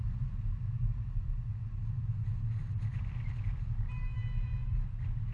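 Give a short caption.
Steady low rumble of engine and road noise from inside the cabin of a moving car.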